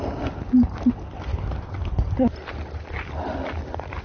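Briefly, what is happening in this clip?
Footsteps of a person and several small dogs walking on a dirt trail, irregular steps and scuffs.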